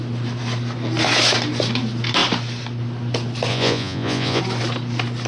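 VHS tape cases being handled as a tape is taken off a stack: rustling with scattered clicks and knocks, the sharpest about two seconds in.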